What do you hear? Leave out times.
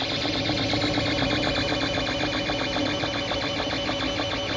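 FDM 3D printer's stepper motors running through rapid short moves as the print head lays down a black part: a busy, stuttering mechanical whir with pitched motor tones.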